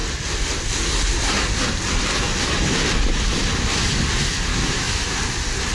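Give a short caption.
Garden hose spray nozzle sending a steady jet of water onto a car's body panels, rinsing off the wash soap: a continuous hiss and splatter.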